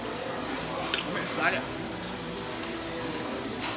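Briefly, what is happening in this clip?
Indistinct talking voices in a busy dining room.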